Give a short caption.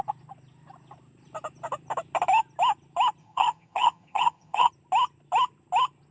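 White-breasted waterhen's "wak-wak" call played from a radio as a trapping lure.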